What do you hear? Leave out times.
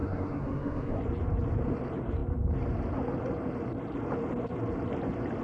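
Small fishing boat's engine running with a steady hum.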